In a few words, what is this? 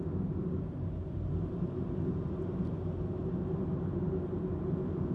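car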